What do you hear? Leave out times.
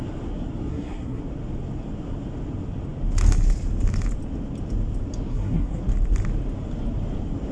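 Car driving on an open road, heard from inside the cabin: a steady low rumble of tyres and engine.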